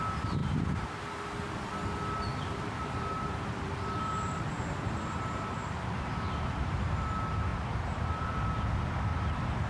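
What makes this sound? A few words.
wind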